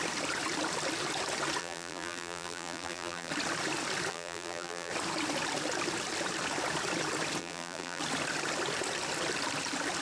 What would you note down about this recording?
cascade trail creek, spring 2011